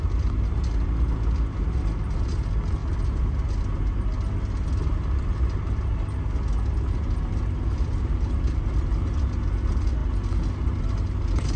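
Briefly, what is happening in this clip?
Camper van driving, heard from inside the cab: a steady engine and road rumble, with loose things rattling and ticking throughout.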